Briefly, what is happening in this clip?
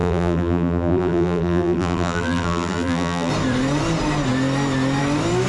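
A 900 bhp BMW M3 drift car's engine heard from inside the cabin during a drift run. The revs rise and fall constantly as the throttle is worked through the slides, with tyre squeal underneath.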